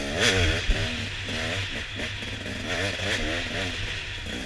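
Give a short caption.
Dirt bike engine revving up and down over and over as the throttle is worked on an off-road trail, heard from an onboard camera with clatter from the bike.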